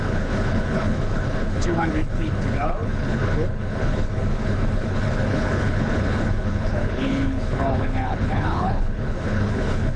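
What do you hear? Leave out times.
Steady drone inside an ASK 21 glider's cockpit on aerotow: airflow rushing over the canopy, with the tow plane's engine running ahead.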